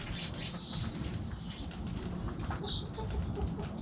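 Small songbirds chirping, with a high, quickly wavering warble from about one to three seconds in.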